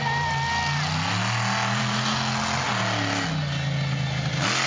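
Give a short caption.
Avenger monster truck's engine revving up and down repeatedly as the truck drives around the dirt arena.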